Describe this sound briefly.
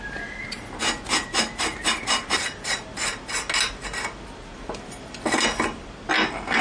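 Hand tools working a bicycle's threaded steel headset: a hook spanner and water-pump pliers click and scrape on the locknut and cup as they are turned loose on the threads. A few single clicks.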